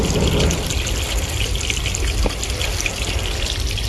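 Spring water pouring in a thin stream from a pipe spout into a pebble-lined stone basin: a steady splashing trickle.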